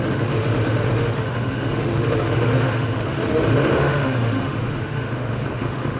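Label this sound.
outboard motor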